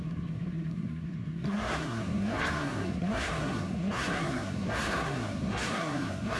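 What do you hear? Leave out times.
Ducati Panigale V4's V4 engine breathing through an FM Project underbelly slip-on exhaust: it idles.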